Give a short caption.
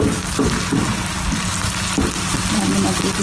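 Chopped onions frying in hot oil with dried black lime powder, sizzling steadily while a wooden spoon stirs them, with frequent small knocks and scrapes of the spoon against the pan.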